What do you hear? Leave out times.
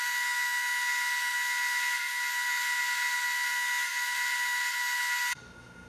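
Steady mechanical drone.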